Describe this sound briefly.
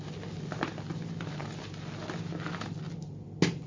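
Powdery gym chalk blocks crushed and crumbled in bare hands: dense, continuous crackling crunches, with a few sharper snaps as chunks break apart.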